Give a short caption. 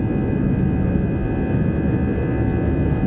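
Airbus A320 jet engines at takeoff thrust heard from inside the cabin beside the wing: a loud, steady roar with high whining fan tones over runway rumble during the takeoff roll.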